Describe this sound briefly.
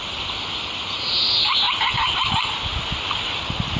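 Eurasian three-toed woodpecker calling: two quick series of short, sharp notes.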